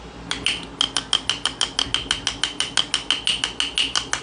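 Rapid, even tapping with a slight ringing, about six or seven taps a second starting about half a second in, as buffer is settled into a buckshot-loaded shotshell hull.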